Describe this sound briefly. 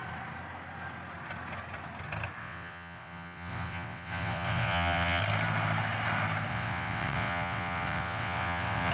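Ford 6640 tractor's diesel engine, with a loud exhaust, working under load as it pushes soil with its front blade.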